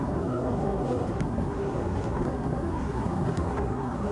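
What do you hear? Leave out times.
Steady low seaside background rumble of wind and water, with a few faint ticks and no distinct event.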